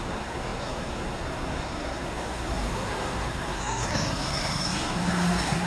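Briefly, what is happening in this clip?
Steady low background hum and noise.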